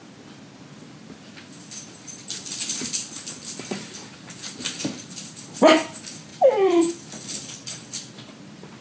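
Cocker spaniel puppy scrabbling and rattling at a metal pet gate for several seconds, with a short yelp about six seconds in and then one whine falling in pitch.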